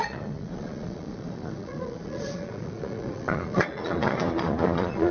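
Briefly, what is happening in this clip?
Loose-coupled goods vans rolling slowly past on steel wheels.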